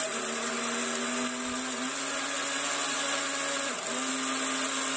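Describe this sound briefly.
Electric mixer grinder (mixie) running loaded, grinding grass and water into a pulp.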